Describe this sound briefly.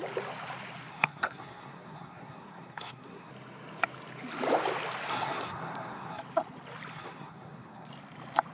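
Knife chopping broccoli on a wooden chopping board.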